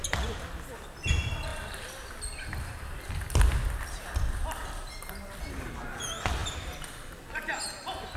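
A table tennis ball bouncing and tapping a few times at irregular intervals between points, not a rally. Short high squeaks come near the end, typical of rubber-soled shoes on a wooden gym floor, over a murmur of voices.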